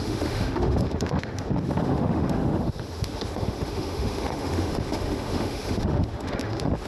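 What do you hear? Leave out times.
Mountain bike riding down a rocky, gravelly trail, heard from a camera on the bike or rider: a steady rush of wind on the microphone with tyres on loose stones and frequent knocks and rattles from the bike over the bumps.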